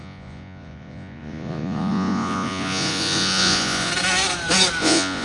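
Yamaha dirt bike engine: faint at first, then revving up and getting louder from about one and a half seconds in, held at high revs, with a couple of quick throttle chops and pickups near the end as the bike goes over a jump.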